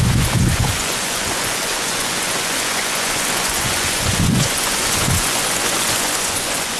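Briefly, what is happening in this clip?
Steady rain falling on a tent tarp and gravel, an even hiss.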